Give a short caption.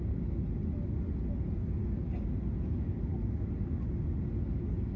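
Steady cabin noise inside a Boeing 737-800 on approach with flaps extended: the drone of its CFM56-7B engines and the rush of air over the fuselage, mostly low in pitch.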